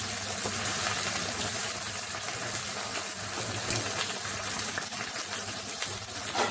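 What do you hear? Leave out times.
Boiled cabbage wedges sizzling steadily in hot ghee in a metal kadai, with a couple of light knocks as more wedges are laid in and moved with a wooden spatula.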